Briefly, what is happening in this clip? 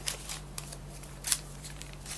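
Sheet paper being handled and folded by hand: irregular crinkles and crisp creasing clicks, over a steady low electrical hum.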